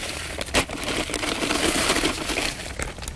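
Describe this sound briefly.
Dry fishing groundbait being emptied from its packet into a plastic bucket and worked by hand: a hissing pour of the dry crumb mix with crinkling of the packet and scattered clicks.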